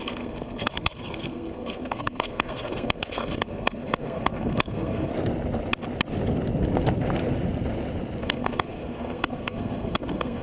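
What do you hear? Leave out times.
Mountain bike rolling fast down a dirt trail: knobby tyres crunching over dirt and gravel, with constant rattling and clicking of the bike over bumps and wind on the microphone.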